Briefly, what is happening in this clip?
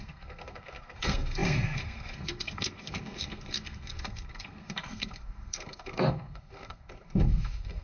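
Hand tools on a truck engine: a ratchet clicking and metal tools clinking as the half-inch bolts of the throttle cable bracket are undone.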